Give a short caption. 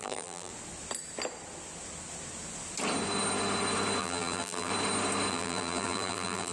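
Wooden mallet tapping the chuck key to tighten the lathe's tailstock drill chuck on a reamer, a quick run of knocks, over the hiss of heavy rain.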